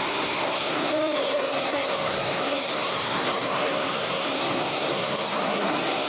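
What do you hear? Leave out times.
Maytag Satellite hover canister vacuum cleaner with a 2000-watt motor, running steadily with a high whine over rushing air while it vacuums carpet.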